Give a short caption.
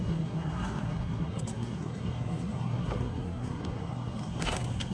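A steady low mechanical hum, like a motor running.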